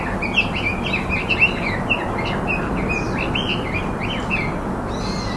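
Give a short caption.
Birds calling in the background.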